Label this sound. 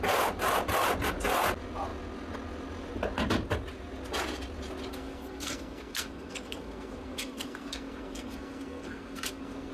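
trowel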